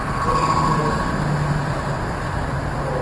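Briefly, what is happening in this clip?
Model train running on the layout track.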